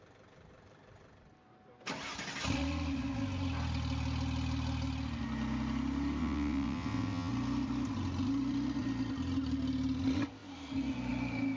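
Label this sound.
car engine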